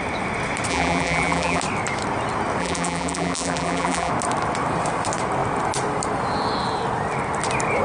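Wood campfire crackling, with irregular sharp pops a second or so apart, and faint bird calls in the background.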